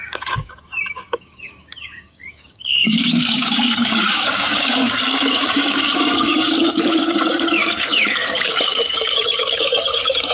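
Water poured from a plastic bucket into a plastic watering can, a steady splashing pour that starts suddenly about two and a half seconds in and keeps going.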